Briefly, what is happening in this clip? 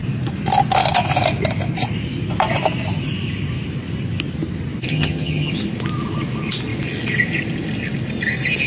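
A metal can-opener blade levering and cutting around the top of an aluminium beer can.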